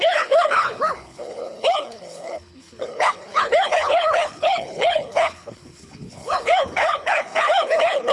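Stray dogs barking over and over in quick runs of sharp barks, with brief pauses about two and a half and five and a half seconds in.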